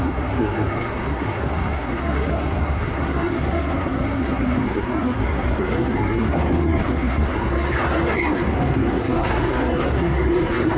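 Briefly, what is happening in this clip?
Passenger train running along the track: a steady rumble.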